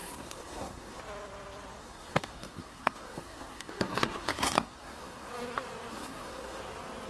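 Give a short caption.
Buckfast honeybee colony buzzing in the hive, a steady hum with a wavering pitch. Many sharp clicks and knocks come in clusters over the hum.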